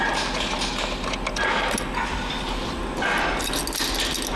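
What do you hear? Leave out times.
Metal tools and engine parts clinking and rattling while being handled.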